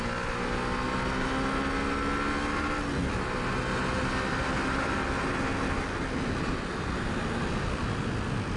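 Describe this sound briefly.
Yamaha YZF-R125's single-cylinder four-stroke engine under hard acceleration.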